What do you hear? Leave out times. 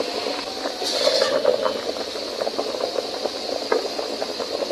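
Water at a rolling boil in a pot: faint, continuous bubbling and popping.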